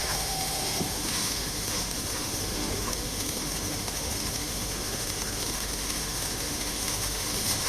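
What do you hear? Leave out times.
Ground spice paste sizzling steadily in hot oil in a wok while a wooden spatula stirs and scrapes it; the paste is being sautéed until cooked and fragrant.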